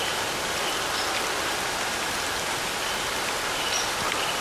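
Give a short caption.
Steady rain falling on the leaves and grass, an even hiss.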